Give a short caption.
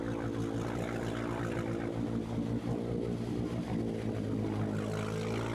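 Engine of a modified 4x4 off-road truck running hard at steady revs as it wades through deep water, a continuous even drone; it is under heavy throttle, blowing thick black exhaust smoke.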